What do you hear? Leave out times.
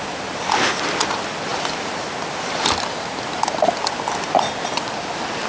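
Scattered small metallic clicks and taps from a SOTO Amicus camping stove being handled on its gas canister: the canister is turned on the stove's threads and the folding pot-support arms are swung out.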